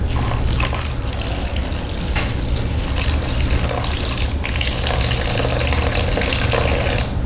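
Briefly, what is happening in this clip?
Yeast water pouring from a glass jar into a stainless steel mixing bowl in a steady trickle.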